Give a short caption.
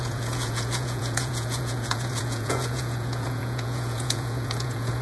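Cream stew simmering in a pot, with scattered pops and clicks over a steady low hum.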